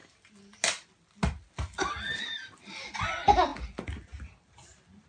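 A blind bag packet torn open with one brief sharp rip about half a second in, followed by a few knocks and a child laughing and making vocal sounds.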